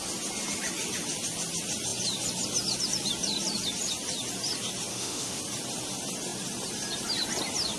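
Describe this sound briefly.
Weaver birds (manyar) singing.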